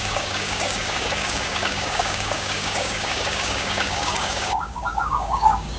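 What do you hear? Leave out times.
Water pouring and trickling steadily over a low, steady hum.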